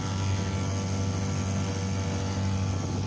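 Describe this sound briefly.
6 hp Johnson outboard motor running steadily under way, driving the boat along at an even speed, with water rushing in the wake.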